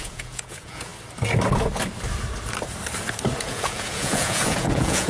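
Handling noise: a fabric bag being rustled and moved about, with two dull thumps, the louder about one and a half seconds in and another about four and a half seconds in.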